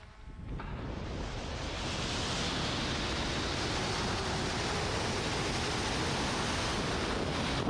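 Rushing wind of freefall blasting over the camera microphone, building over about the first second and then holding steady and loud.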